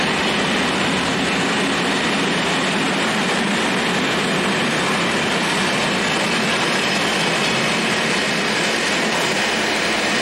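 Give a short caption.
A long freight train of 32 tank wagons rolling past close by: a loud, steady rumble of steel wheels on the rails that keeps up without a break.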